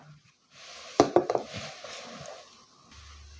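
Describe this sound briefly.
Handling noise from a mirrorless camera being handled and set down on a glass-topped kitchen scale.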